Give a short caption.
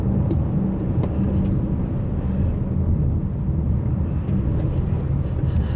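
Car driving, heard from inside the cabin: a steady low rumble of engine and tyre noise.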